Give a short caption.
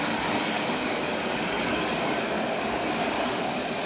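Berlin S-Bahn class 481 electric train accelerating along the platform: the motor whine rises in pitch over a steady rumble of wheels on the rails.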